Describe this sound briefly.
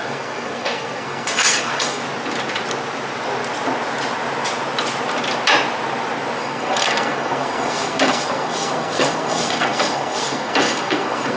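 Hand ratchet wrench clicking in short runs as a 19 mm bolt is backed out.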